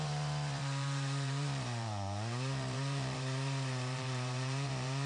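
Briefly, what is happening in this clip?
Older-model Parkside two-stroke petrol chainsaw, air-cooled, cutting through a thick log.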